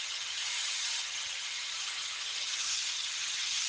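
Boiler blowdown on Union Pacific 4014 'Big Boy' steam locomotive: a loud, steady hiss of steam and water venting from the boiler. It swells a little about three seconds in.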